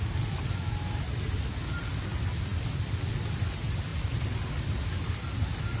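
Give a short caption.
Insects chirping.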